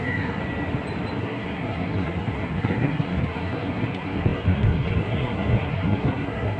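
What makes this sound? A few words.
ship engine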